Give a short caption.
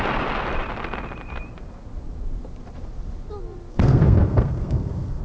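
Aerial firework shells bursting.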